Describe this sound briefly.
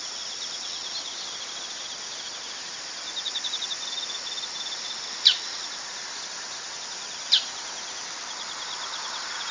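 Crickets in the fields.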